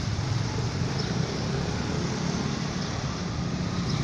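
Street traffic: a steady wash of motor scooter and motorbike engines passing close by, after a brief drop in the sound at the very start.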